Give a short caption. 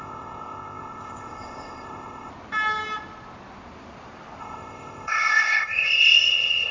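Road traffic passing.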